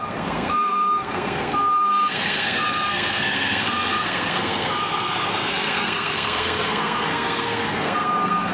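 Reverse alarm on a Seagrave fire engine beeping about once a second as the rig backs up, over its running engine. About two seconds in, a steady hiss joins.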